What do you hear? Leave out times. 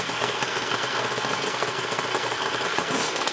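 Arctic Cat three-cylinder two-stroke snowmobile engine being started cold.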